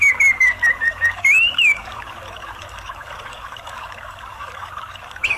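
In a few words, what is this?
thrush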